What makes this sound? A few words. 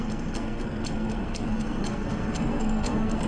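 clock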